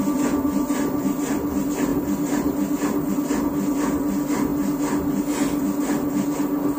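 LG F4DV509S0E washer-dryer running empty in its spin cycle with the drum turning slowly: a steady hum with a regular pulse about three times a second.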